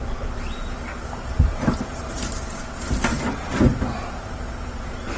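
Seasoned raw ribs being handled: soft, wet squishing as the rack is lifted off a metal sheet pan and set down into an electric pressure cooker's pot, with a few light bumps.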